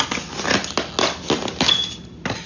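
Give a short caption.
Irregular crinkling and clicking from a large foam drink cup being handled.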